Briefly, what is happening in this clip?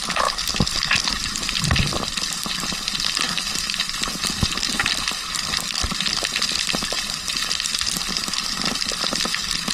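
Underwater sound on a coral reef, heard through a submerged camera: a steady crackle of many small clicks over a water hiss.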